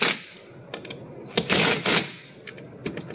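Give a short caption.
A cordless impact driver with a socket extension runs in about eight short hammering bursts, driving 3/8-inch bolts into freshly tapped holes in a steel door frame to hold a door-stop bracket.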